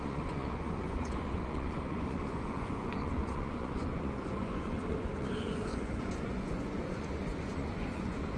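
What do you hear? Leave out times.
City street traffic: a steady hum of car engines and tyres, with indistinct voices of passers-by.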